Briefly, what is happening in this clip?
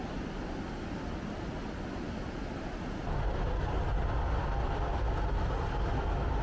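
A motor vehicle approaches and passes.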